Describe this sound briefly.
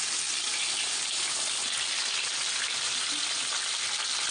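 Beef patty and eggs sizzling in hot olive oil in a stainless steel frying pan.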